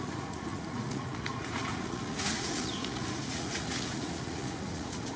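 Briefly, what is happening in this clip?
Outdoor ambience of birds calling over a steady background hiss.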